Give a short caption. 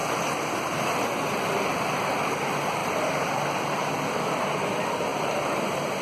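Water pouring steadily down an indoor artificial rock waterfall, a continuous even rush of splashing water.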